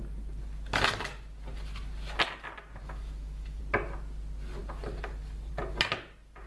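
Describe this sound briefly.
A deck of tarot cards being shuffled by hand.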